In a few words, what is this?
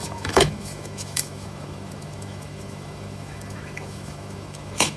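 spoon scraping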